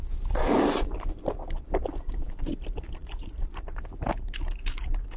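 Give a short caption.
A person eating noodles up close.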